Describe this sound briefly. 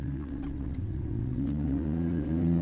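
Jeep engine revving up and down as it drives through muddy flood water, heard from inside the cab.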